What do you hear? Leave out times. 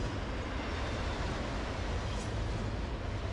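Autorack freight cars rolling past at track speed: a steady rumble and rattle of steel wheels on rail, with a few sharp clicks.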